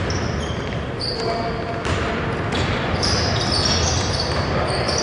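Basketball sneakers squeaking over and over on a hardwood court, with a basketball bouncing and players' voices.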